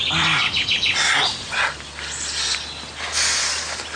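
Birds chirping outdoors, with a brief low grunt near the start and two short harsh bursts a little over a second in, over a steady low hum.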